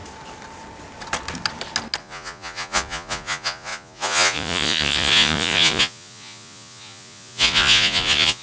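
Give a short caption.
Fast typing on computer keyboards: dense runs of key clicks in bursts, with two short pauses.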